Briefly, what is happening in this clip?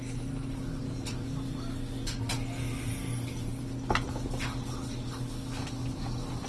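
Cat shifting about inside a plastic laundry hamper, making scattered light clicks and knocks.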